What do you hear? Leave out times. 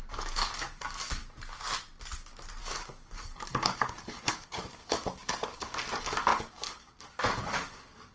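Foil hockey card packs being torn open and their wrappers crinkled, in irregular bursts of tearing and rustling with scattered sharp clicks between.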